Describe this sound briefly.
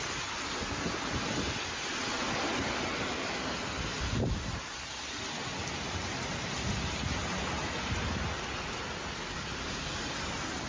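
Heavy rain pouring onto pavement and road, a steady hiss throughout.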